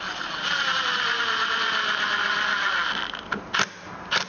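Cordless drill spinning a countersink bit into the edge of birch plywood, a steady whine lasting about three seconds whose pitch sinks slowly as the bit bites. A few sharp clicks or knocks follow near the end.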